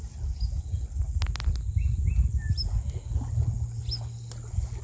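Steady low rumble of wind on the microphone, with short bird chirps now and then and a couple of sharp clicks about one and a half seconds in.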